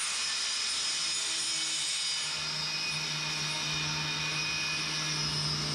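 Electric grinder with a cut-off wheel running at speed and cutting through 2-inch mandrel-bent exhaust tubing: a steady whine over a hiss, the low tone growing stronger about two and a half seconds in as the wheel bites into the metal.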